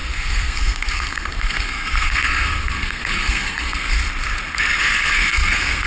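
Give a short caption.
Skis sliding and carving down a groomed snow piste, a hiss and scrape of the edges on snow that swells and fades, over a low rumble of wind buffeting the microphone of a head-mounted camera.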